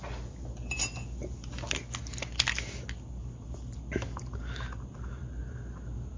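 Scattered small clicks and taps of writing tools handled on a desk: a ballpoint pen set down and a highlighter marker picked up and put to the paper. A low steady hum runs underneath.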